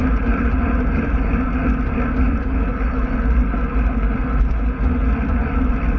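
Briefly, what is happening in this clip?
Steady wind noise on a handlebar-mounted action camera's microphone, heaviest in the low end, mixed with the hum of road-bike tyres rolling on asphalt at speed.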